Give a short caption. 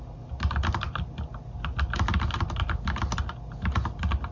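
Continuous typing on a Daisy 40% mechanical keyboard with lubed Cherry MX Yellow linear switches, a POM plate and XDA-profile keycaps: a dense stream of keystrokes with a few brief pauses.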